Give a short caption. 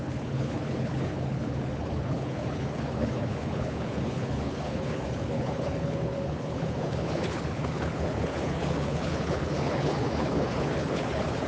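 Motorboat engine running steadily as the hull drives through rough, breaking inlet waves, with splashing spray and wind noise on the microphone.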